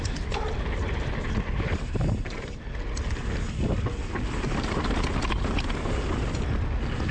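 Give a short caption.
Wind buffeting an action camera's microphone as a Yeti SB150 mountain bike descends a dirt singletrack at speed, with tyres running over the dirt and frequent clicks and knocks from the bike rattling over bumps.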